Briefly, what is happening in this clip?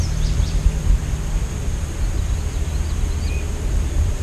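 Outdoor ambience: a steady low wind rumble on the microphone.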